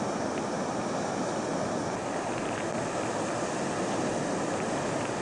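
Strong wind and storm surf: a steady rush of noise, with one sharp click about halfway through.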